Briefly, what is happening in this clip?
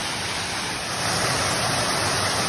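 Steady rush of falling water from a waterfall.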